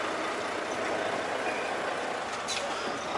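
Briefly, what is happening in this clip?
Semi-truck tractor running while it maneuvers at low speed, heard from inside the cab as a steady noisy rumble.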